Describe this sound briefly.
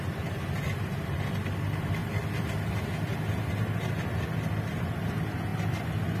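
Off-road jeep's engine running steadily as the vehicle drives along a rough lane, heard from inside the cab.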